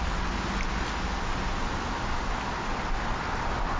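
Steady low rumble of nearby road traffic, with a few faint ticks.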